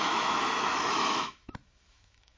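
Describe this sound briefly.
Gas torch flame hissing steadily as it heats a steel piece held in a vise.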